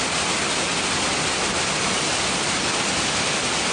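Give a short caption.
Steady rushing of a waterfall, an even roar of falling water without rhythm or pitch.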